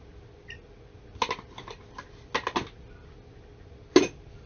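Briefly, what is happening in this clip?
Metal tools and parts clinking and knocking as hands work at a gas water heater's control valve.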